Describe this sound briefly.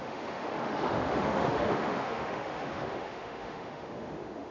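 Light waves washing onto a pebble beach.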